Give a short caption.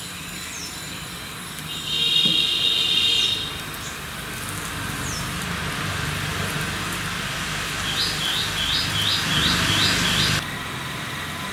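Birds calling.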